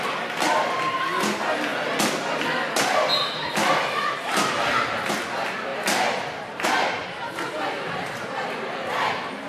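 Sports-hall ambience at an indoor football match: crowd voices with repeated sharp thuds at a fairly even pace, about every three quarters of a second, echoing in the hall.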